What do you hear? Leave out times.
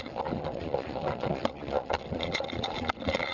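Continuous rough rumbling and rattling noise from a paintball player moving with the camera on the marker, with many sharp pops of paintball markers firing scattered through it.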